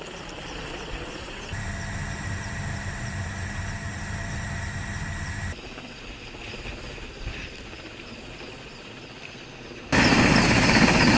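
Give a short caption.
Hovering helicopter's rotor and engine noise, jumping abruptly in loudness several times as the shots change.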